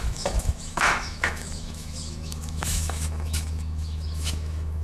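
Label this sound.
footsteps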